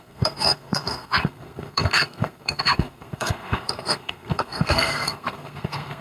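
A metal spoon clinking and scraping against a ceramic bowl while eating: many short, irregular clinks.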